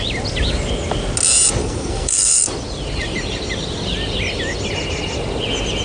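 Fishing reel being worked by hand, giving two short whirring bursts about a second apart, each under half a second. Birds chirp faintly throughout.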